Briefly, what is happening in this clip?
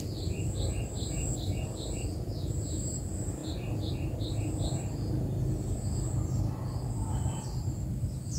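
Garden ambience: insects chirping steadily with a high, evenly pulsing note, while a bird calls several times in quick runs of short repeated notes, over a low background rumble.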